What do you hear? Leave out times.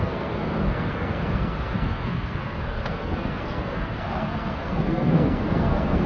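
Wind rushing over the microphone of a camera on a moving bicycle, with road traffic passing alongside.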